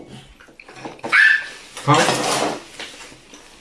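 Short voice sounds: a brief high-pitched cry a little over a second in, then a short spoken "haan".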